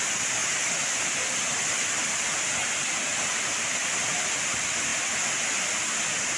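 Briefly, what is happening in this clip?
Waterfall crashing over rock into a plunge pool: a steady rush of falling water whose level jumps up or down abruptly a few times.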